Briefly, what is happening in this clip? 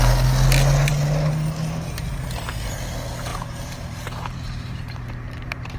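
Arrma Outcast 6S RC truck running on asphalt.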